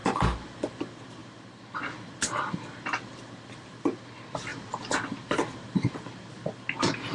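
Irregular soft clicks, taps and slaps from a person signing, as hands strike and brush against each other and the body, with faint mouth sounds and breaths. A sharp thump about half a second in is the loudest.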